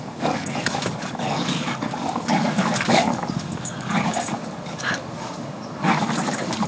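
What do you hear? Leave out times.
A blue heeler and a German shepherd playing tug-of-war with a rope toy: low play growls in repeated short bursts, with claws clicking and scuffling on the tile floor.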